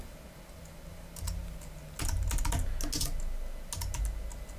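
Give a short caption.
A brief, steady hum from a man's voice, the loudest sound.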